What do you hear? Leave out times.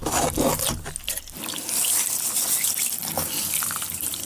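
Rustling and crinkling of a greasy paper food wrapper being handled.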